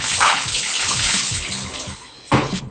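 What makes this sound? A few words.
running water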